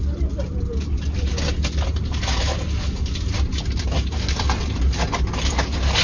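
Aluminium foil crinkling and rustling in irregular crackles as it is handled and unwrapped from around food.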